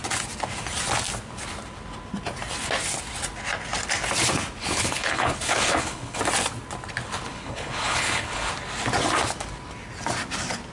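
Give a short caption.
Pages of a handmade paper journal being turned by hand: a string of short, irregular paper swishes and rustles.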